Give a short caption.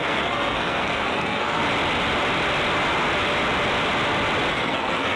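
Motor and propeller of a Multiplex Xeno electric RC flying wing in flight, heard through the onboard camera's microphone under heavy wind rush. A faint whine sits under the noise and sinks slowly in pitch.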